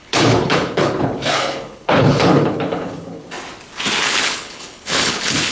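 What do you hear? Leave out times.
A heavy lift-kit spindle set down on a metal-topped workbench.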